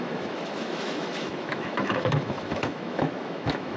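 Several sharp clicks and knocks, about six in under two seconds, starting about two seconds in, over a steady background hiss.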